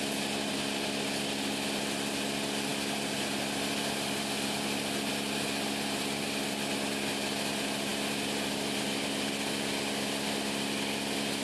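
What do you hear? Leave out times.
A boat's engine running steadily with a loud, even hum, over a constant rushing hiss of water spray.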